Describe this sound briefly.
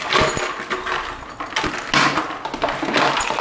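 Clear plastic bottles filled with popcorn being pushed, rolled and chewed across a carpet by dogs: irregular plastic crackles, knocks and clatters, on and off.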